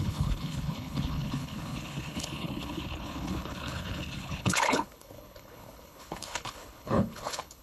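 Toy monster truck's wheels rolling over the track with a low rumble, then a splash about four and a half seconds in as it drops into a tub of water, followed by a few smaller splashes.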